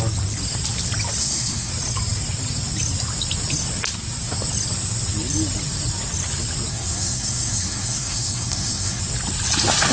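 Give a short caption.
Macaques wading and splashing in a shallow muddy puddle, heard as a few short bursts of sloshing water over a steady high-pitched background hum.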